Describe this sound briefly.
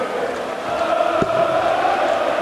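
Large darts crowd chanting together in a reverberant hall, a steady massed sung chant.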